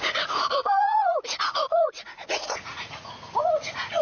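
Quick, breathy panting, then a string of short high whining cries that rise and fall in pitch: one longer cry about a second in, two quick ones around the middle and another near the end.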